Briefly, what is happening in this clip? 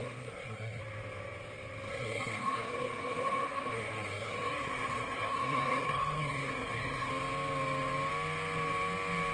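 Arctic Cat ZRT 600 snowmobile's three-cylinder two-stroke engine running under way.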